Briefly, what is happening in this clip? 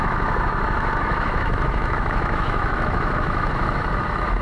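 Go-kart engines running, several engine notes rising and falling in pitch, with a few sharp clicks.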